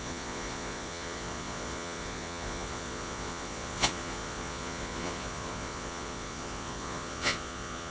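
Pressurised paraffin burner of a 1915 Primus Model 210 stove running at full heat with a steady rushing hiss. A sharp click comes about halfway through, and a short knock near the end as the saucepan is set down on the stove's pot stand.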